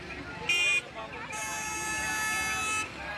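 Vehicle horns honking from traffic held up by a road blockade: a short, high toot about half a second in, then a longer blast of about a second and a half at a different pitch, over crowd chatter.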